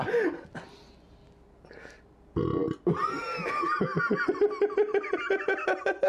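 A man belching loudly: a short rough burst about two and a half seconds in, then one long drawn-out belch lasting some three seconds.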